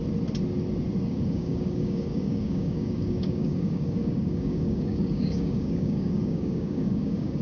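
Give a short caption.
Jet airliner's engines and cabin at taxi, heard from inside the cabin: a steady rumble with a constant hum.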